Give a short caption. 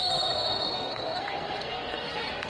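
Indoor volleyball court sound between rallies: a volleyball bouncing on the court floor in scattered sharp knocks, short high squeaks of shoes on the court, and a murmur of players' and spectators' voices.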